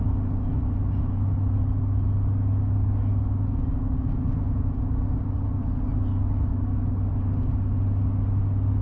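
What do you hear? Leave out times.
Car cabin noise while driving: a steady low engine and road drone.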